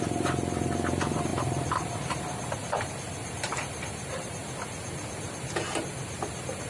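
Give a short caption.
Scattered faint clicks and light knocks of hand work refitting the rear cover on a Bajaj RE auto-rickshaw, metal and plastic parts and screws being handled.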